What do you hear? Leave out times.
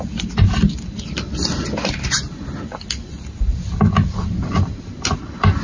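Fingers kneading and squeezing a small ball of polymer clay to work pigment powder into it, giving soft, irregular sticky clicks and taps, a few of them louder.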